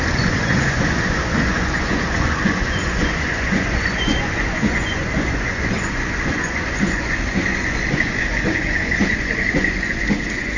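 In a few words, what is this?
military vehicles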